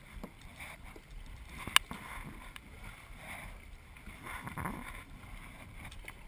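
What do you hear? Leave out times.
Kayak paddling: paddle blades dipping and splashing in the water, with an occasional sharp knock.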